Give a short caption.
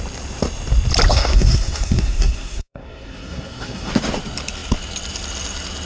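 Wind buffeting the microphone, with handling knocks and clicks, on open lake ice.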